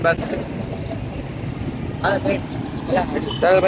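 Steady noise of passing road traffic, with short snatches of a man's voice about two seconds in and near the end.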